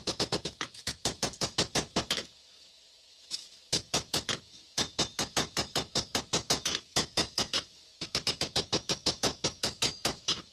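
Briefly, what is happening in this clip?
Hand hammer striking red-hot knife steel on an anvil while forging the blade's guard.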